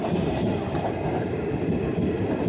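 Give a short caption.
Passenger train of ICF coaches passing close by, its wheels clattering over the rail joints in a steady clickety-clack with a low rumble underneath.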